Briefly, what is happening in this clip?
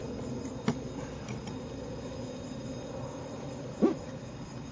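A few sharp clicks and taps as a plastic flag-pole mount and its bolt are handled against a fiberglass boat deck, over a steady background hum.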